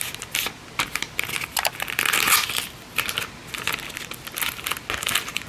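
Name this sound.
plastic sleeve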